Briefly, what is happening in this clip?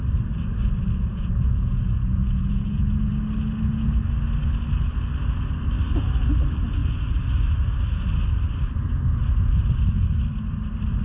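Snowmobile engine running steadily at trail speed under a heavy low rumble, its pitch drifting up and down a little with the throttle.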